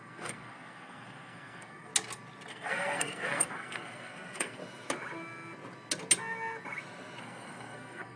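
Rimage robotic CD duplicator working: the disc-handling arm's motors whir and whine in short runs, with sharp mechanical clicks as the gripper picks and places a disc and the printer tray moves.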